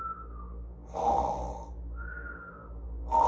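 A woman's mock snoring: a short falling whistle alternates with a rough, snorting snore, twice over, about a second apart.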